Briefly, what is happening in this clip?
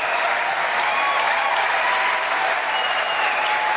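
A large audience applauding steadily, with scattered cheers and voices over the clapping.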